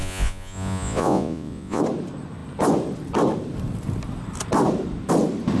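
A volley of about six shotgun shots from several hunters firing at geese, spaced unevenly half a second to a second and a half apart, each a sharp blast with a short echoing tail.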